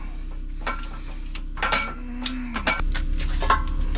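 Light metal clinks and knocks as an aluminum upper control arm and steel adapter cups are handled and set in place on a hydraulic press. A low steady hum starts about three seconds in.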